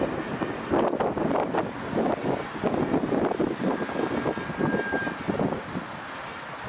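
Road vehicles driving past at close range, steady engine and tyre noise with no siren sounding; a short, faint high steady tone shows up about three and a half seconds in.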